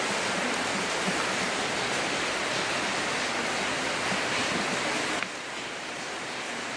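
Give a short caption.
Loud steady static hiss.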